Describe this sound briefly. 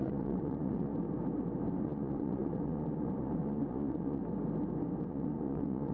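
Airbus A320neo cabin noise in cruise flight: a steady, even roar of airflow and engines, low-pitched and unchanging.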